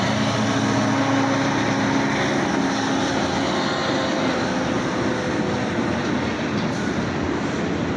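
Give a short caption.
Diesel freight locomotives approaching and passing, engines running with a steady rumble.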